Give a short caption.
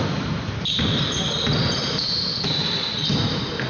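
A basketball bouncing on a gym court amid players' voices in the hall.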